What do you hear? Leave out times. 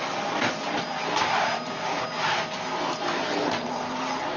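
Vacuum cleaner running with a steady hum as its floor nozzle is pushed back and forth over a rug, with frequent small clicks and crackles.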